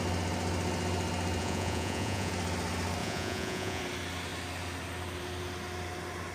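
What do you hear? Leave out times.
John Deere 6068HFG85 six-cylinder diesel of an MTU DS180 generator set running steadily at 1800 rpm under about a 180 kW load, a low, even drone.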